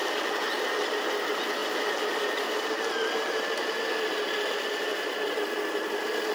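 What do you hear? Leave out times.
Heng Long M1A2 Abrams RC tank driving.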